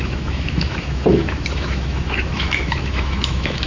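Close-miked chewing of a prawn: small wet mouth clicks and smacks, with one brief louder mouth sound about a second in, over a low steady hum.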